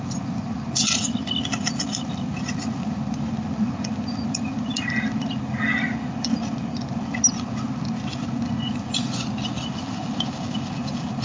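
Great tit shuffling and settling into its nest inside a nest box: faint scratching and rustling of claws and feathers on the moss-and-hair nest lining. Two soft high peeps come about four and a half and five and a half seconds in, over a steady low hum.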